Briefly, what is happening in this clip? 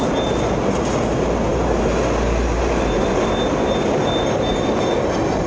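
Steady running noise inside a moving vehicle, heard from its upper deck.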